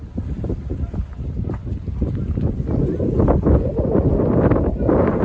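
Wind buffeting a phone's microphone: a loud, gusting rumble that starts abruptly and grows stronger toward the middle.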